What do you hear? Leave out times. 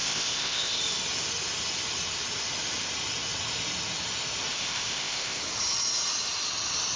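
CNC cutting torch cutting through thick steel plate: a steady hiss of the cutting jet blowing molten metal out of the kerf. A short louder flare comes late on.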